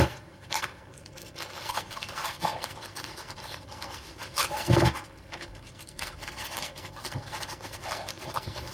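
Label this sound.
hand riveter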